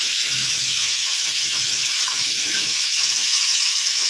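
Steady hiss of food sizzling in a pan of sauce over a lit gas burner.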